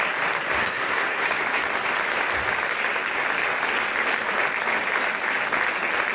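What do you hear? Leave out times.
Large seated audience applauding steadily, many hands clapping at once.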